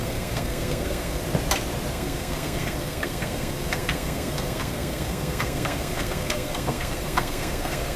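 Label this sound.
screw and nut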